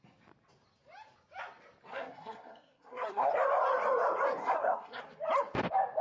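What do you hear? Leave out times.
Dogs barking.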